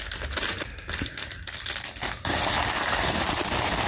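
Clear plastic jewelry bag crinkling as it is handled: irregular soft rustles, sparse at first and denser and louder from about halfway through.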